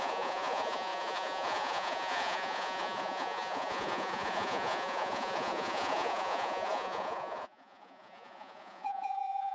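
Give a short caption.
Freight train of flat wagons loaded with vans passing close by at speed.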